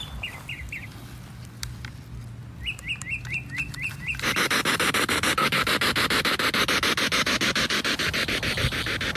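A small bird chirps two quick runs of short hooked notes. About halfway through, loud radio static switches on suddenly and runs on in fast, even pulses: a ghost box sweeping through radio stations.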